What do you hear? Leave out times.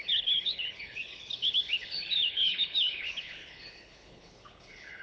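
Hot oil sizzling and crackling as sliced onions fry with browned meat in an aluminium cauldron.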